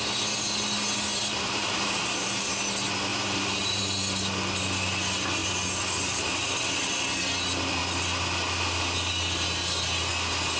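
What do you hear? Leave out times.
Die grinder with a small cut-off disc cutting into hardened plaster and the steel armature beneath it: a steady, loud grinding hiss over the motor's hum, which sags slowly in pitch as the disc is pressed into the cut.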